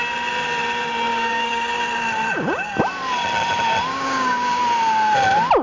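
Pneumatic die grinder with a coarse carbide burr, lubricated with WD-40, cutting into a polished aluminum carburetor hat. It makes a steady high whine that dips sharply once about two and a half seconds in and picks back up, then slides down and stops near the end.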